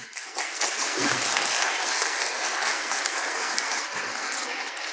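Audience applauding in a hall, starting about half a second in and going on steadily.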